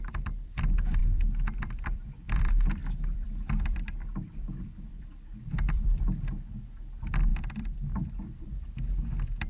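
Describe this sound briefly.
Choppy water slapping against a small open boat and wind buffeting, a loud, uneven low rumble. Irregular knocks and clatter run through it.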